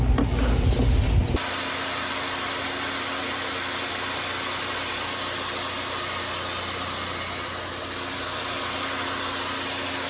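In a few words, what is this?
table saw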